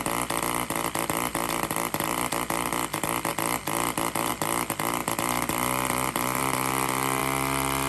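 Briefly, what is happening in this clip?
Nova-1 4.5cc model diesel (compression-ignition) engine turning a wooden propeller.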